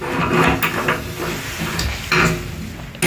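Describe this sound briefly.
Adjustable wrench clicking and scraping on a metal bathtub drain stopper as it is worked round to unscrew it, with irregular knocks and clatters of metal against the tub.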